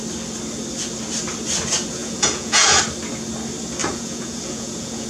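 Knife cutting watermelon on a cutting board: a few scattered knocks and scrapes, the loudest a short scrape nearly two and a half seconds in.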